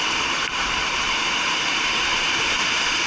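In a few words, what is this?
river rapids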